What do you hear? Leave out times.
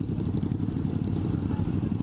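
Motorcycles running at slow walking-pace speed, a steady low engine rumble with no revving.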